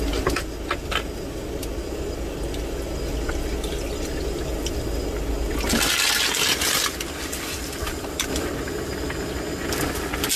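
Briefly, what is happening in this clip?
Light taps and clinks of chopsticks against a cast-iron skillet.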